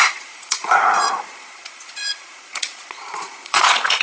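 Hands handling small plastic RC radio gear on a workbench: scattered light clicks and knocks, a soft rustle, and a louder clatter near the end. Two very short high tones sound about a second apart.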